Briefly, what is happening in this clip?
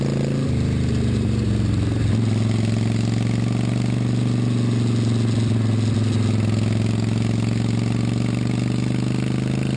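1946 Harley-Davidson WL's 45 cubic-inch flathead V-twin running hard under load, heard from on board the bike.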